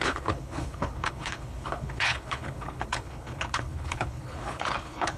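Irregular light clicks and taps of the HP EliteBook 840 G3's bottom cover being handled against the laptop's chassis, several a second.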